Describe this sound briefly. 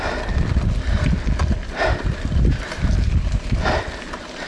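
Mountain bike riding down a rough, rutted dirt trail: irregular knocks and rattles from the bike over bumps.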